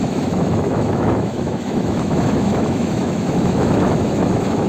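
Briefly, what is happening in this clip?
Passenger train running at speed, heard from an open coach window: a steady, loud rumble of the wheels on the track with wind rushing over the microphone.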